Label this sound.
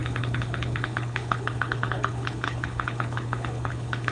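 remote control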